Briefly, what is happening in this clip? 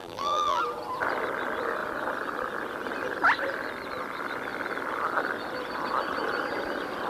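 Birds calling, with short repeated whistled notes that rise and fall.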